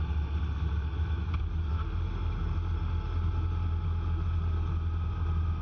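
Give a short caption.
Vehicle engine and tyres droning steadily at cruising speed on the open road: a constant low hum with a faint steady whine above it.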